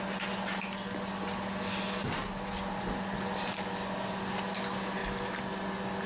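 Golden retriever chewing and mouthing a blanket on a tile floor: scattered small clicks and one sharp knock about one and a half seconds in, over a steady low hum.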